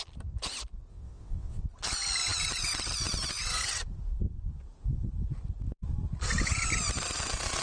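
Black+Decker drill driving screws into a wooden fence brace. A few short trigger pulses come first, then two longer runs of about two seconds and a second and a half, the motor's pitch wavering under load.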